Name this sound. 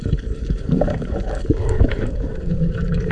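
water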